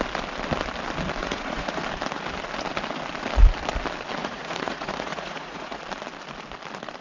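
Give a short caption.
Steady rain pattering on tent fabric.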